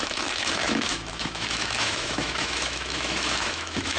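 A clear plastic bag crinkling and rustling as a boxed doll is worked out of it, loudest around a second in.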